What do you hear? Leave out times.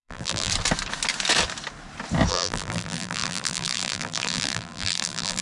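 Heavy rain falling: a dense hiss with irregular louder taps.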